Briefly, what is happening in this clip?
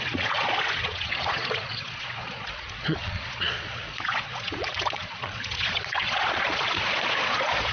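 Shallow pond water splashing and sloshing as people wade through it hauling a seine net.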